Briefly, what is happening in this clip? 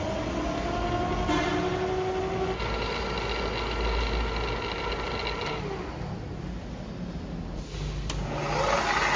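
Electric tool-post grinder on a lathe running with a steady whine while its wheel grinds a heat-treated steel splined shaft down to finished size.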